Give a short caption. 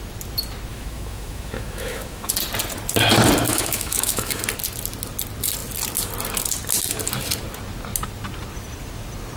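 Protective plastic film crinkling and the links of a stainless steel watch bracelet clicking as a new watch is handled.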